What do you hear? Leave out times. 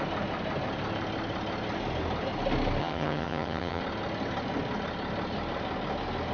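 Heavy tow truck's engine idling steadily.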